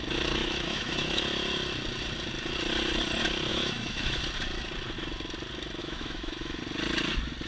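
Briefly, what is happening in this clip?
Yamaha dirt bike engine running under load on a rocky climb, its pitch rising and falling with the throttle, with rocks clattering and scraping under the tyres.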